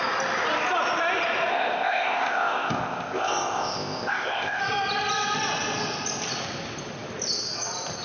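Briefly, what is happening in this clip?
Indoor basketball game: the ball bouncing on a hardwood court and players calling out, their voices echoing in a large gymnasium.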